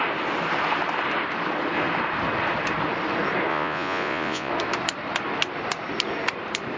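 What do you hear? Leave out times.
Steady jet engine noise from airliners, a continuous rushing roar.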